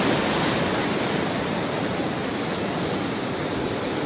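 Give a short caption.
Heavy storm surf: big waves breaking against a pier in a continuous rush of crashing water, with wind. It swells in surges.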